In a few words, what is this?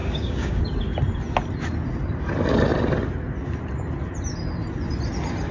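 straw bales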